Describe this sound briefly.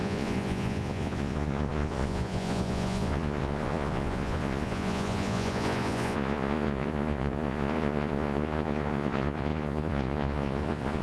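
DJI Phantom 2 quadcopter's motors and propellers buzzing steadily, heard close up from the camera mounted on the drone, with wind on the microphone. The pitch shifts a little now and then as the drone manoeuvres.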